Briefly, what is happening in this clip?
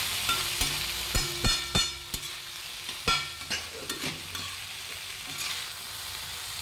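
Mutton leg pieces sizzling in oil on a flat tawa while a spatula scrapes and turns them on the pan. Scattered scrapes come first.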